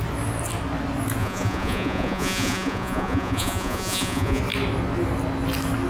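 Chewing and biting into toasted grilled sandwiches, with a few sharp crunches or clicks, the sharpest about two-thirds of the way through, over a steady low hum.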